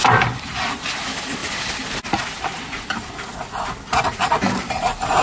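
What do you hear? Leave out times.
Kitchen handling noises: a run of sharp clicks and knocks from a wooden spoon against a ceramic plate and a metal baking tin as egg batter is poured and spread.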